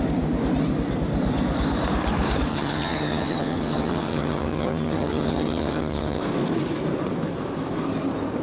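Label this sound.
steam locomotive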